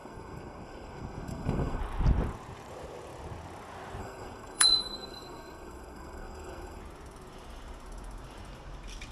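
A bicycle bell rung once about five seconds in: a single ding that fades within a second. Gusts of wind on the microphone, loudest about two seconds in.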